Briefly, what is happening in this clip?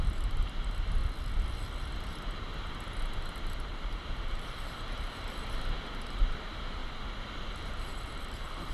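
Wind buffeting the microphone in a fluctuating low rumble, over a steady hiss of sea.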